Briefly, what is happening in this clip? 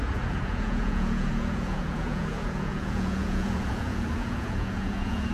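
Street traffic.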